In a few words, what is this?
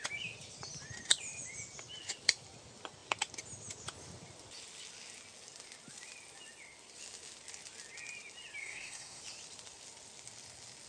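knife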